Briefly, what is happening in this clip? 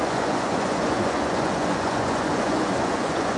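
Steady rush of a rocky mountain river running over riffles and small rapids.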